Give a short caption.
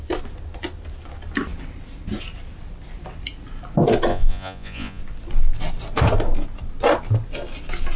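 Scattered clicks, taps and knocks of a foam RC plane's wing and plastic parts being handled and fitted onto the fuselage.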